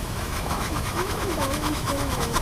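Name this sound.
hand saw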